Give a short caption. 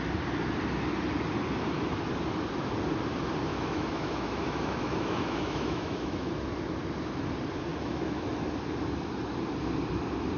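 Ocean surf breaking and washing up a sandy beach: a steady rushing noise with a low rumble underneath.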